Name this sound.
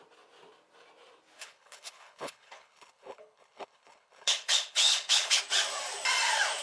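cordless drill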